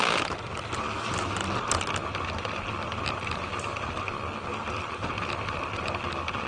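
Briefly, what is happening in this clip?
Motorised Trackmaster toy train running along plastic track, its small battery motor whirring steadily with frequent light clicks.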